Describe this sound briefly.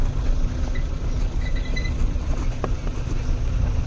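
Safari vehicle's engine running slowly, a steady low rumble with a constant hum, with a few scattered knocks and faint high chirps over it.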